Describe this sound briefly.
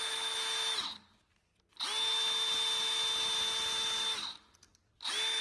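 Cordless drill on its low speed driving self-tapping screws into a metal tube rail, in three steady whirring runs with short pauses between them. Each run comes up to speed with a quick rise in pitch.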